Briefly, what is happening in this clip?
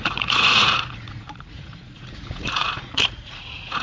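Dye DM12 paintball marker firing close by.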